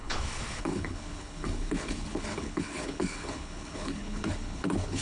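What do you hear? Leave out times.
Hands handling small wooden and aluminium jig parts and setting them on a wooden workbench: scattered light clicks and knocks, a few sharper taps among them.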